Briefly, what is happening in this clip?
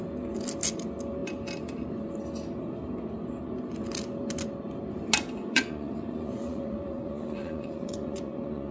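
Aluminum gauge-rod end blocks being screwed by hand onto a steel threaded rod.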